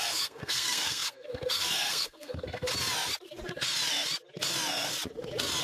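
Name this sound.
cordless drill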